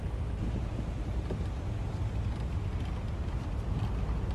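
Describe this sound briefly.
Wind blowing across the phone's microphone on the open deck of a moving ferry: a loud, steady rush, heaviest in the low end.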